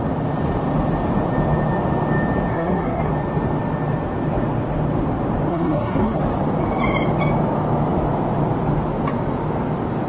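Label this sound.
train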